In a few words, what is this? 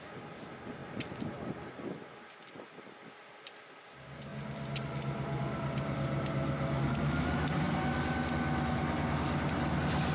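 diesel locomotive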